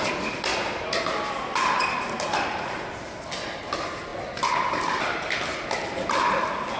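Pickleball paddles hitting a hard plastic pickleball again and again, sharp hollow pops in quick, irregular succession from several rallies at once, echoing in a large hall.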